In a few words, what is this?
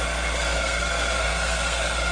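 blower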